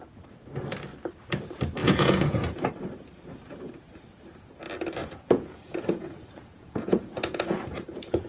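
Low, muttered speech in a small room, mixed with short clicks and rubbing of clear plastic tubing being worked into a port of an acrylic ant nest.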